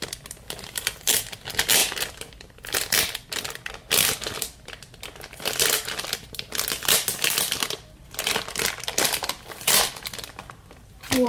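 A plastic packaging bag crinkling and tearing as it is pulled open by hand, in irregular crackly bursts.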